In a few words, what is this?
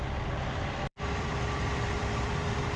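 combine harvester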